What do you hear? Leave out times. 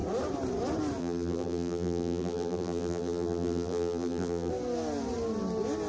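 Motorcycle engine revved hard during a burnout, held at high revs for long stretches and dropping and climbing again and again.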